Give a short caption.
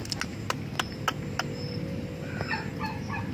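Rose-ringed parakeet chattering in bursts of quick, soft notes.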